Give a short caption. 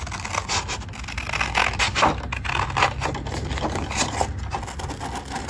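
Scissors cutting a circle out of card: a run of irregular snips and scrapes.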